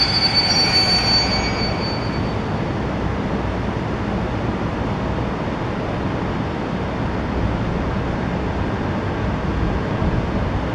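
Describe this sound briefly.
Passenger train coaches rolling slowly past with a steady rumble.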